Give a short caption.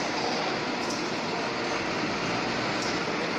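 A large forklift running close by as it carries scrap up to an open melting-furnace door, a steady dense machine din with a few faint clanks.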